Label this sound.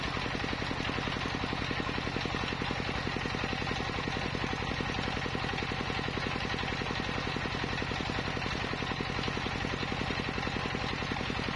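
table saw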